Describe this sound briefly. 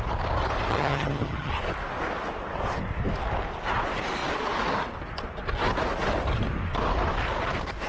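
Skis scraping over icy, hard-packed moguls, a loud, uneven rushing scrape with a deep rumble.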